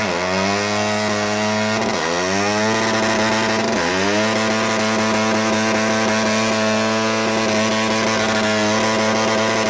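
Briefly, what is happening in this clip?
Motocross bike engine revving hard in a stationary burnout, its rear tyre spinning and smoking on the deck.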